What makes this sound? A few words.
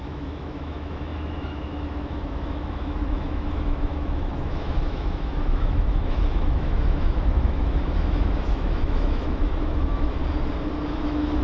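freight train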